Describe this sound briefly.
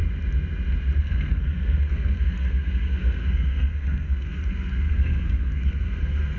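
Steady low rumble of wind and road noise from a car driving on a rain-wet road, picked up by a camera mounted on the hood, with a constant hiss above it.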